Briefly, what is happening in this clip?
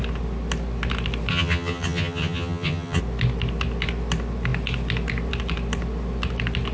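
Slow, steady typing on a Gerald65 mechanical keyboard with an acrylic plate and case and lubed Tecsee Blue Velvet linear switches, sitting directly on a bare desk: a continuous, uneven run of keystroke clacks.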